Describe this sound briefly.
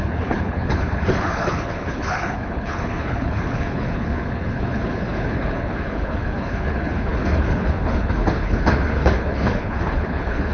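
Open gondola wagons of a freight train rolling past close by: a steady heavy rumble of steel wheels on rail, with scattered clicks and knocks from the wheelsets and a faint steady high ringing tone.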